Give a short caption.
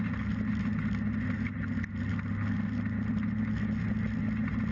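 Hobby stock race car's engine running loud and steady, heard from inside the cockpit.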